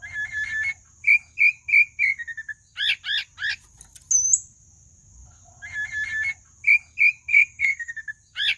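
Pale-breasted thrush (sabiá-barranco) singing the same phrase twice. Each phrase opens with a quick stutter of notes, runs into a series of slurred whistles that fall in pitch, and ends with three loud, steeply swooping notes.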